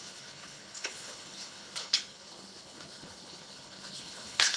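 Tempering spices in a small pan of hot oil: a low, quiet sizzle with an occasional pop, then near the end a sudden loud sizzling and crackling as more seasoning is dropped into the oil.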